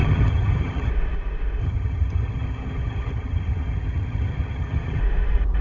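Steady road and engine noise inside the cabin of a vehicle cruising on a sealed highway: a low rumble with a hiss of tyre and wind noise. It is preceded by a brief, loud burst of noise right at the start.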